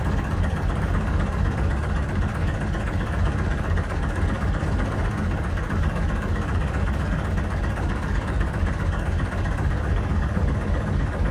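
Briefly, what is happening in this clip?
A fishing boat's engine running steadily.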